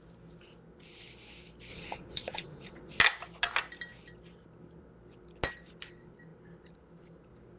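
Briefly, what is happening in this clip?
Small steel internal parts of a WGP Sight Ranger pump paintball marker (bolt, valve and spring) being handled.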